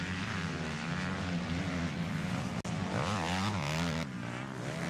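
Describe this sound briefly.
Motocross dirt bike engines revving hard as riders pass on the track, the pitch rising and falling as they throttle on and off.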